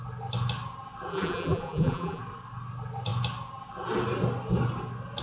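Computer mouse clicks: a click pair about half a second in, another about three seconds in, and a quick run of clicks near the end. A steady low hum sits underneath.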